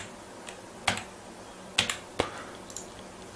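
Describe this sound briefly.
About half a dozen faint, irregularly spaced clicks of computer input while working in 3D software, over a faint steady electrical hum.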